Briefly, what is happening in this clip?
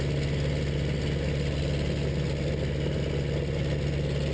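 Zlin Z-126 Trenér's four-cylinder Walter Minor engine and propeller running steadily at full takeoff power through the takeoff roll and climb-out, heard from inside the cockpit.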